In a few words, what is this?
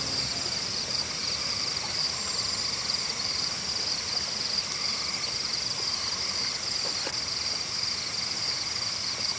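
insects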